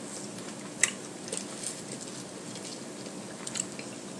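A person chewing food, faint, with a few soft mouth clicks, the clearest about half a second in, over a faint steady hum.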